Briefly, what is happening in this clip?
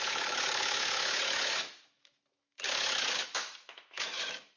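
Cordless impact wrench hammering in a series of bursts as it drives the screw of a ball joint press, pushing a U-joint out through the yoke of a front axle shaft: two long bursts.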